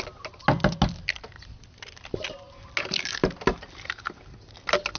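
Eggs knocked against a stainless steel bowl and their shells cracked open: a handful of sharp cracks and clicks, several coming in quick pairs.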